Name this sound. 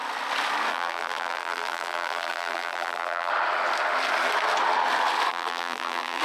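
lawn mower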